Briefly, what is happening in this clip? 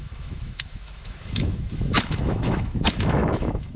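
Ducks quacking.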